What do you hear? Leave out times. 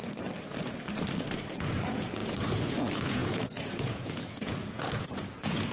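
Basketball being dribbled on a hardwood gym floor, a run of sharp bounces, with sneakers giving short high squeaks as players run and cut.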